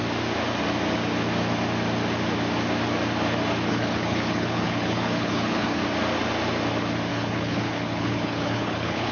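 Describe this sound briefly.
Two radial piston engines of a DC-3 Dakota droning steadily, heard from inside the flight deck: a strong, even low hum under a broad rushing noise.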